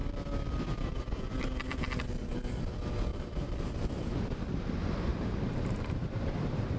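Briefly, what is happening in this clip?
Yamaha RX-King 135 cc two-stroke single-cylinder engine running under way through its aftermarket standard-style exhaust, heard from the rider's seat over loud road rush.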